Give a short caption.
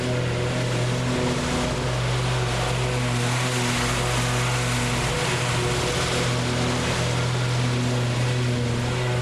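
Small gasoline engine of lawn-mowing equipment running steadily under load.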